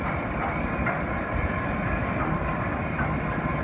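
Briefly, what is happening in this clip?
Steady rush of river water pouring through the open gates of a movable dam, with a faint steady tone running through it.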